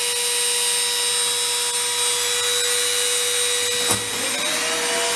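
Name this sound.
vacuum cleaner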